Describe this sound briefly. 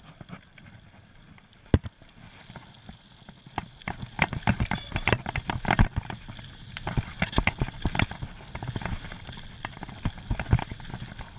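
Mountain bike riding down a dirt and rock singletrack: tyres crunching over the ground with constant rattling and knocking from the bike as it hits bumps.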